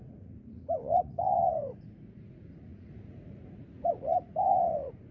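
Spotted dove cooing close by: a repeated three-part phrase of two short notes followed by a longer note that falls away. The end of one phrase opens, then two full phrases follow about three seconds apart.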